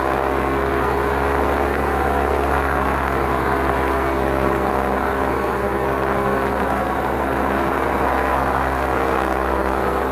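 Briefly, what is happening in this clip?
Paramotor engine and propeller running steadily, its pitch wavering slightly as the throttle shifts.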